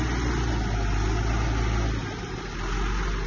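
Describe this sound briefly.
Diesel engine of heavy earthmoving machinery running.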